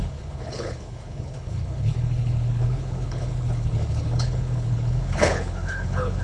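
An engine running steadily, its pitch shifting a little, with a few knocks and clanks; the loudest knock comes about two thirds of the way through.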